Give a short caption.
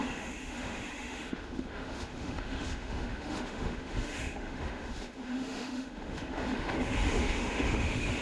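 Mountain bike being ridden along a dirt and sand trail: tyres rolling, and the bike rattling and knocking over the bumps, with a low rumble throughout. There are brighter, hissier stretches at times.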